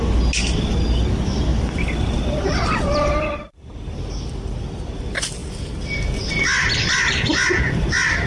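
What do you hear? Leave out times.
Outdoor yard ambience with scattered bird calls: a run of about five calls, later a rapid series of short strokes.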